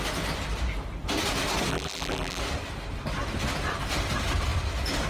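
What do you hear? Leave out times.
Rottweiler shifting about inside a stainless-steel cage, rattling and clattering the metal bars and slatted floor grate.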